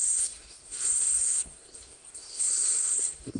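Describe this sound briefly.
Bar-winged prinia nestlings begging.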